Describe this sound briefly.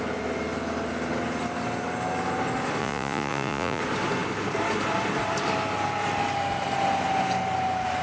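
Lada Niva (VAZ-2121) heard from inside the cabin while driving, engine and drivetrain running under a low rumble, with a whine that slowly falls, rises and falls again as the speed changes.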